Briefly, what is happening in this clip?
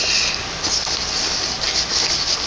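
Small objects being handled by hand.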